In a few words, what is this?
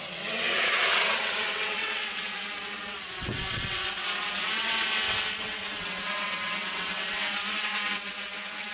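quadcopter drone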